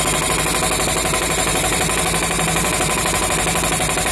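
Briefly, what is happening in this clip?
JCB 3DX backhoe loader fitted with a hydraulic breaker.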